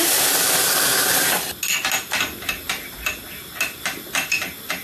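Hot water pouring from a saucepan into a small glass jar of brown linseed, a steady splashing that stops about one and a half seconds in. Then a metal spoon clinks irregularly against the glass jar as the linseed and water are stirred.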